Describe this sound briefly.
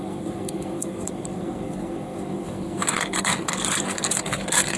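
LEGO plastic bricks clicking and clattering as they are handled, picked from a loose pile and pressed together, in several short flurries with quieter gaps between. A steady low hum runs underneath.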